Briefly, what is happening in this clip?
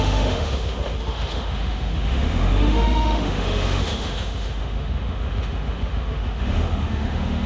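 JCB 524-50 telehandler's 75 hp diesel engine running while the boom hydraulics raise and extend the boom.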